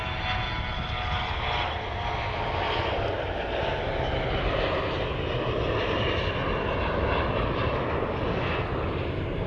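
Twin turbofan engines of a CRJ-900 regional jet at takeoff power, running as a steady roar with a thin whine on top as the jet lifts off and climbs away, swelling a little about halfway through.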